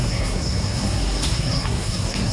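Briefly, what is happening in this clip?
Insects, cricket-like, trilling in a steady high pulsing chorus, with a few faint short bird chirps over a low steady background rumble.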